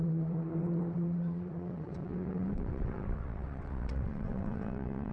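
Formation of Pilatus PC-21 turboprop trainers passing overhead, their propellers and PT6A turboprop engines making a steady droning hum. The pitch climbs a little through the middle.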